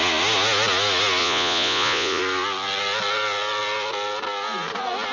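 Dirt bike engine revving hard as the bike climbs a steep dirt hill, its pitch warbling rapidly up and down.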